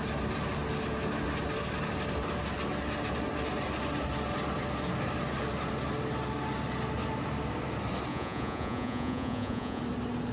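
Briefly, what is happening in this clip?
John Deere 5830 self-propelled forage harvester running under load while chopping corn, a steady heavy machine drone with several engine tones.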